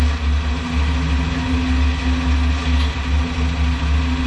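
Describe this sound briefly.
Heavy machinery engine running steadily with a low rumble, with several short knocks or clanks along the way.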